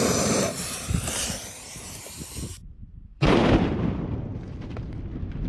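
A rushing hiss for about three seconds cuts off, then, almost three and a half seconds in, eight sticks of dynamite go off in one sudden loud blast. The blast dies away over the next few seconds, with scattered small clicks of falling debris.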